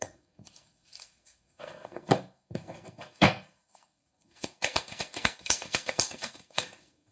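Oracle cards handled on a wooden tabletop: a couple of sharp taps as a card is set down, then a quick run of clicks as the deck is shuffled.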